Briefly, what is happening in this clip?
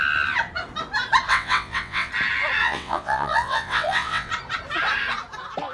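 Chickens clucking and squawking in a rapid, agitated stream of short calls, with a few longer squawks among them.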